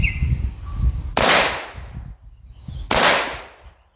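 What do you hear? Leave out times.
A Zastava M84 Scorpion chambered in .32 ACP is fired semi-automatically.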